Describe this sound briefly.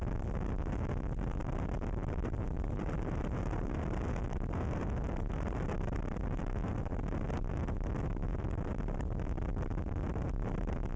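Motorcycle riding on a gravel road, heard from the bike itself: a loud, steady rumble of engine, tyres and wind on the microphone.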